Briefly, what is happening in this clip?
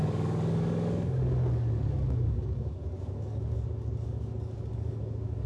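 A 1968 Camaro SS's LSX V8 engine, heard from inside the cabin while driving.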